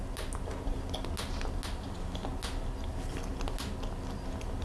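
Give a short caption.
Close-up chewing of a bite of baked mooncake, with about five sharp, wet mouth clicks spaced irregularly through the chewing.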